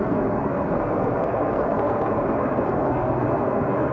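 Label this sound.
jet airliner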